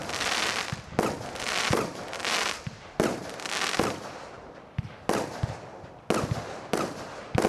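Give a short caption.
Zeus Fireworks 'Icon' 209-shot compound firework cake firing.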